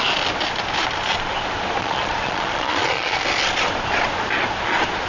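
A large traveller's tree leaf being torn along its veins: a few short rips in the first second and a half, then a longer run of ripping and rustling about halfway through.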